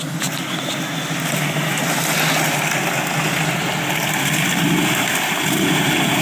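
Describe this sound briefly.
Jeep CJ7's 258 cubic-inch (4.2 L) straight-six engine revving hard through a mud bog, its pitch rising and falling again and again. It grows louder as the Jeep nears, dips briefly.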